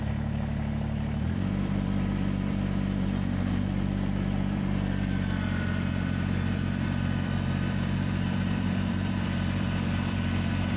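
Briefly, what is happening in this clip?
Kubota BX2380 compact tractor's three-cylinder diesel engine starting: two short clicks.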